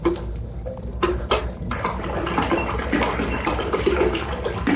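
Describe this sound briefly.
Water churning and splashing in a small tank, stirred by a 3D-printed toroidal propeller spinning underwater, which runs noticeably quiet.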